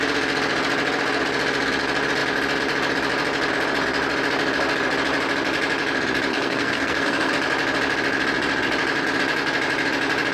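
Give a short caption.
Two short rasping noises.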